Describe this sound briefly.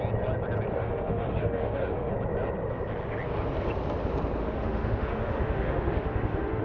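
Bell 212 helicopter with a two-bladed main rotor and a PT6T-3 Twin-Pac turboshaft, flying past with a steady rotor beat and turbine noise.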